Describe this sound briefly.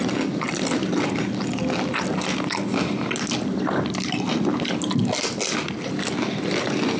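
Two people biting into and chewing panipuri (golgappa) and papdi chaat: irregular sharp crunches of crisp fried puris, with chewing between bites.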